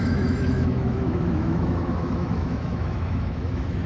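Car driving past on a street, with engine and tyre noise that slowly fades.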